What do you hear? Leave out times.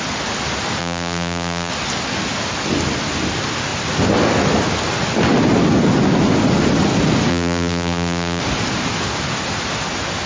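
Steady rain with rumbles of thunder.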